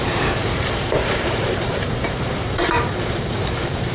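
Ground beef sizzling in a skillet as it is stirred with a wooden spoon, a faint steady hiss, with two light clicks of a utensil about a second and about three seconds in.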